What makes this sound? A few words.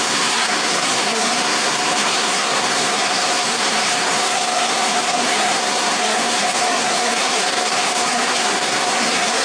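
background noise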